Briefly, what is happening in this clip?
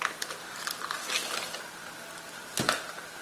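Cardboard packaging being opened and handled by hand: flaps and an inner cardboard tray scraping and sliding.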